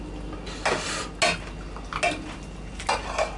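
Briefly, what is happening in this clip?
A metal spoon scraping and clinking against a metal plate of rice: scattered short clinks and scrapes.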